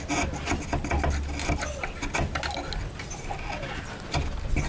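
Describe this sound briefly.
A wood chisel pushed by hand paring out the socket of a hand-cut dovetail in hardwood.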